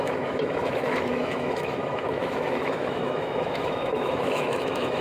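Beef curry simmering in a metal pot over a wood fire, stirred with a wooden ladle, with a couple of sharp knocks.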